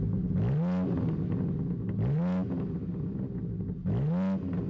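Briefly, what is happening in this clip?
BMW M4 Competition's S58 twin-turbo straight-six revved repeatedly through an Akrapovic Evolution titanium exhaust.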